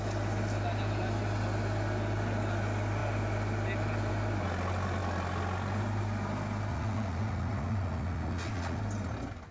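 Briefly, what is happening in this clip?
Sonalika DI 745 III tractor's diesel engine running under load while it drives a rotavator through dry soil; the engine note dips and recovers several times.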